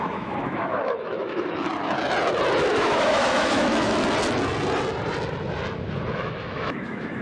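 F-22 Raptor fighter jet flying past, its engine noise a steady rushing sound whose tone sweeps down and back up as it passes. It is loudest midway and drops off a little shortly before the end.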